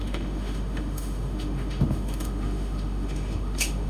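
Small kitchen handling sounds: faint clicks of a plastic cap being closed on a plastic lemon juice bottle, then a sharper knock near the end as the bottle is set down on the countertop.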